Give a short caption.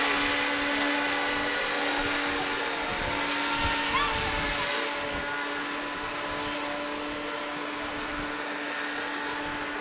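Radio-controlled model watercraft running under power: a steady motor note holding one pitch over a rushing hiss.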